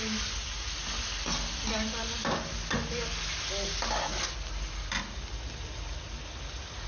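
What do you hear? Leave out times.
Sliced beef and garlic sizzling in a hot steel wok while being stir-fried, the utensil clicking and scraping against the pan again and again.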